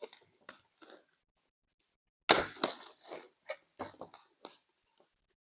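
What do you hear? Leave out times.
Plastic shrink wrap on a cardboard trading-card box crinkling and tearing as it is peeled off, in two spells of rustling.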